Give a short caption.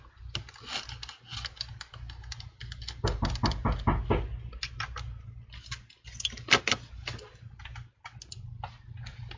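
Irregular small clicks and taps from handling an opened iPhone 11, its display panel and small repair tools on a hard work surface.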